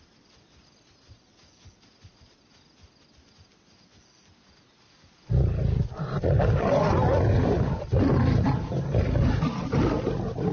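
Lions fighting, roaring loudly; the fight breaks out suddenly about five and a half seconds in after a quiet stretch.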